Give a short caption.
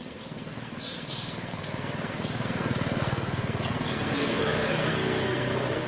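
A bird calling over and over.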